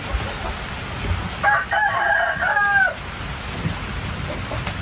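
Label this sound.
rooster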